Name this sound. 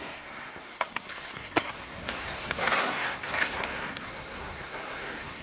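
skis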